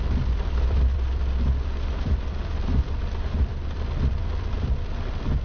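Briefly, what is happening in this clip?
Heavy rain drumming on a car's roof and windshield, heard from inside the cabin, with many irregular heavy drop thuds.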